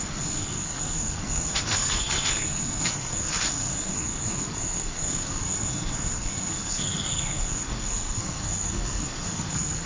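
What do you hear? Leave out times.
Steady high-pitched insect trill.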